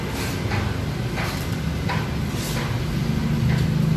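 Steady low rumble with light, sharp clinks of a metal spoon against a small ceramic bowl every second or so.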